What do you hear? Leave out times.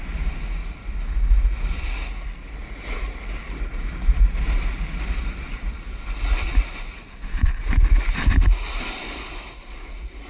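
Wind buffeting a GoPro action camera's microphone over the hiss of a snowboard sliding on spring snow.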